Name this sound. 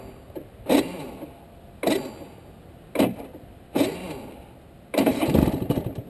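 kart engine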